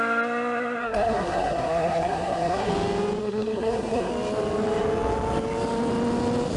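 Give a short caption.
A montage of engine sounds cut together. First a car's four-cylinder engine revs up, drops in pitch at a gear change and revs up again.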